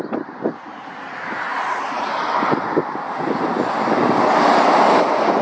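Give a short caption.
DAF articulated lorry approaching and passing close.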